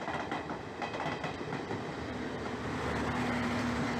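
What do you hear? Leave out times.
Moving passenger train heard from an open coach doorway: a steady rumble of wheels on rail with clickety-clack over the rail joints, and a rush of air.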